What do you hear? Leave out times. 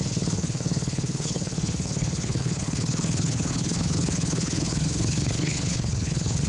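A small engine running steadily with a fast, even pulse, without a break.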